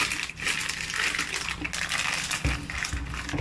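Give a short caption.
A plastic bag crinkles and rustles as dried shiitake mushrooms are handled in it and their stalks are broken off: a dense crackle of small clicks, with a couple of low thumps.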